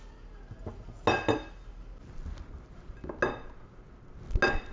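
Three sharp, ringing clinks of a kitchen knife and tableware as strawberries are halved by hand over a ceramic plate and dropped into a blender cup.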